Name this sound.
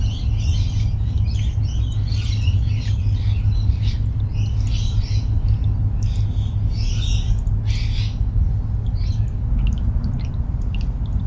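bird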